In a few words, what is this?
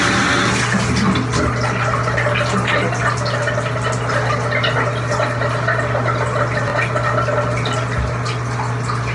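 shower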